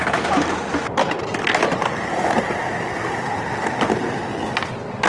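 Skateboard wheels rolling on concrete with a steady noise, broken by scattered clacks of boards and one loud sharp clack about five seconds in.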